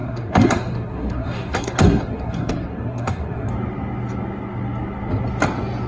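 A handful of sharp, scattered clicks and knocks as large tongue-and-groove pliers grip and turn the Audi 2.0T's oil filter housing to loosen it, over a steady low hum.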